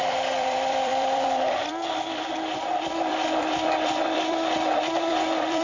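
Electric stick blender running in a tall plastic beaker, puréeing cooked carrots into a smooth cream. A steady motor whine over a churning wash, its pitch rising a little about one and a half seconds in.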